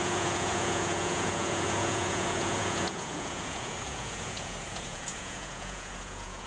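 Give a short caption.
Concrete mixer truck's diesel engine running steadily as the drum discharges concrete down the chute, with scattered short clicks.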